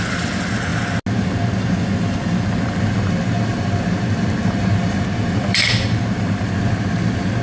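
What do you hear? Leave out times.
Minced meat and onions sizzling as they fry in a pan. A steel spoon stirs them, knocking and scraping against the pan now and then.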